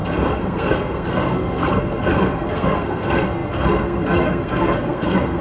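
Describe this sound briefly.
Innofood V88 stand mixer running.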